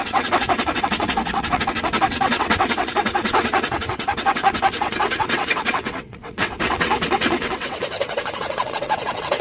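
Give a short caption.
Hand file scraping along the edge of a thin wooden guitar top piece in steady repeated strokes, in two long spells with a quieter stretch between.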